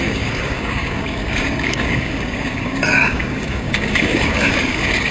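Water rushing and sloshing along a slowly moving boat's hull and a blue marlin's body held alongside by its bill, the boat run gently forward to push water over the fish's gills and revive it. A short louder sound comes about two and a half seconds in, with a few sharp clicks soon after.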